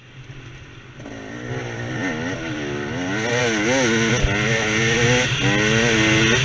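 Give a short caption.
KTM 300 two-stroke dirt bike engine revving up and down as it is ridden through tight wooded singletrack.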